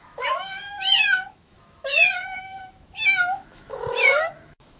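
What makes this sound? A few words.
cat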